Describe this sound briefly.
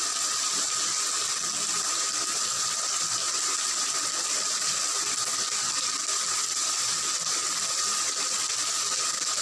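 Fish curry cooking in a pot over the flame: a steady sizzling, bubbling hiss of the masala gravy.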